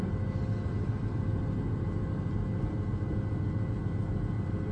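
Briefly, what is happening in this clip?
X73500 diesel railcar: its steady engine and running noise heard on board as it rolls into the halt.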